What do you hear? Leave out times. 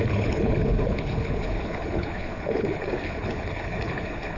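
Underwater ambience heard through a waterproof camera housing.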